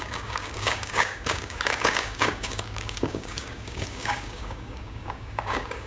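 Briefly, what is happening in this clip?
Foil trading-card pack wrappers crinkling and tearing as packs are ripped open by hand, in many short, irregular rustles.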